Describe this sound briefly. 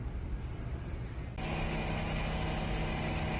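Metro train's electrical equipment humming steadily: several steady tones over a low rumble.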